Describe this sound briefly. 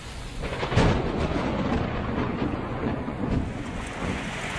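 A thunderstorm with heavy rain.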